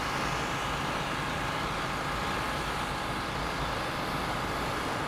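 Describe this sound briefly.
Inboard engines of a Post sportfishing yacht cruising past at low speed, a steady low hum.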